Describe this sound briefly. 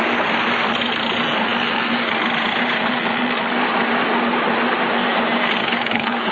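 A small fishing boat's engine running steadily under way, a constant hum beneath a steady rush of wind and water.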